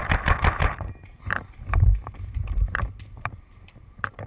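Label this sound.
paintball marker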